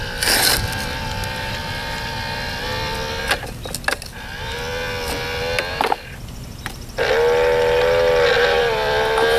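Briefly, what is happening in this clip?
Tonka Mighty Motorized Garbage Truck toy's motorized front lift arm running in several separate spells, its small motor and gears whining with a wavering, bending pitch as the arm works a dumpster up over the cab into the hopper.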